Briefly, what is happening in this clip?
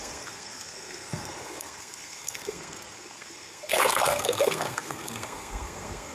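River water running over a rocky shoal, a steady rush.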